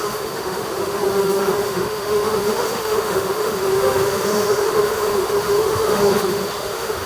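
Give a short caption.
Honeybees humming steadily at a hive entrance: the colony's drone from inside the box, with bees flying in and out close by.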